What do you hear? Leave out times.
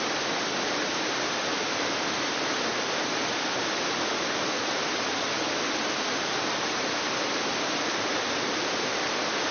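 Glade Creek's waterfall pouring over rock ledges: a steady, unbroken rush of falling water.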